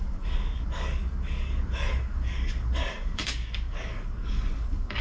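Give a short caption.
A woman breathing hard and panting as she catches her breath after skipping rope, over a steady low rumble, with a few sharp taps.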